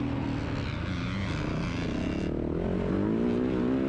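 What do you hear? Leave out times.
2023 Yamaha YZ450F's 450 cc single-cylinder four-stroke engine being ridden on board, its note rising and falling over and over as the throttle is opened and shut, with no break in the engine sound.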